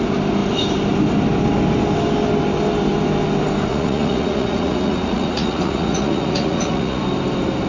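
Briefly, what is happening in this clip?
Cabin sound of a MAN Lion's City CNG city bus under way.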